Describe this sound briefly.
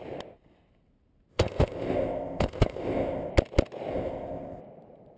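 Arsenal SGL 31-94 AK-74-pattern rifle in 5.45x39 firing loud shots in quick strings of several rounds.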